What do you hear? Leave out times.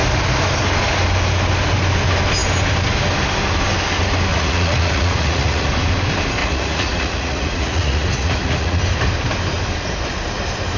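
Canadian Pacific Holiday Train freight cars rolling past, wheels rumbling and clicking over the rail joints, slowly fading.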